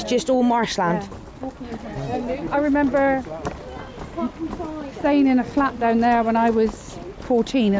Efford Walk One: By subway talking about building houses - By subway talking about building houses